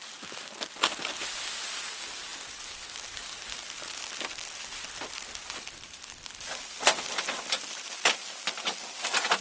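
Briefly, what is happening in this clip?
Wind-driven snow hitting tent fabric and a nylon jacket.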